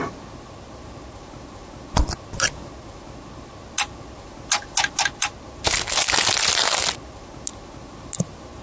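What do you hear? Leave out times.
Close-miked handling of makeup products and tools.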